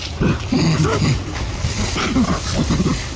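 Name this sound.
monkey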